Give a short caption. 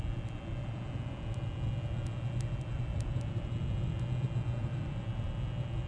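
Steady low outdoor rumble on the webcam's microphone.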